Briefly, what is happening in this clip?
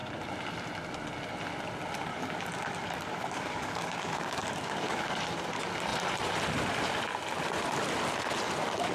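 Steady rushing noise with scattered sharp clicks and knocks.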